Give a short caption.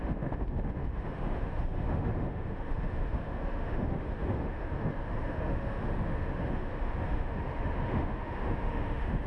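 Electric scooter riding along at steady speed: a constant rush of wind on the microphone and tyre noise on the road, with a faint steady whine.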